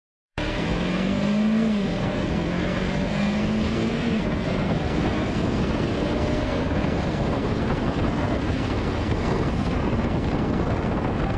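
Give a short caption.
Onboard sound of a Kawasaki Versys-X 300's parallel-twin engine under way, heard with a heavy rush of wind over the microphone.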